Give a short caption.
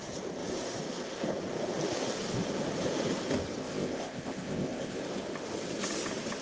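Elephants wading and splashing through a shallow waterhole, a steady churning of water, with a few short knocks late on.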